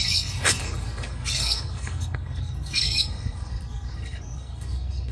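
Caged aviary birds chirping: short high calls come three times, about a second and a half apart, with one sharp single note under a second in, over a steady low rumble.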